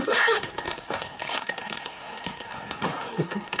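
Plastic toy blister packaging crinkling and clicking irregularly as it is handled, with a laugh at the very start.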